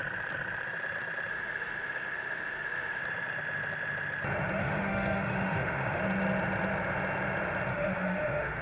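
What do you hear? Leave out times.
Triumph Tiger Explorer's three-cylinder engine running while under way, mixed with wind and road noise, picked up by a bike-mounted dash camera's microphone.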